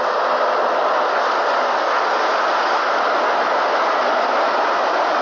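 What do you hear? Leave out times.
Muddy flash-flood water surging over a gravel riverbed: a loud, steady rushing noise.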